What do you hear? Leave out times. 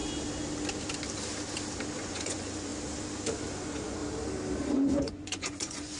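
Steady noise of heavy rain under a low steady hum, broken by scattered sharp clicks and knocks.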